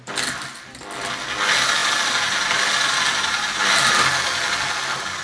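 Power drill with a twist bit boring into a 3D-printed ABS plastic part, clearing support material out of its holes. The drilling starts just after the beginning, is loudest in the middle, and tails off near the end.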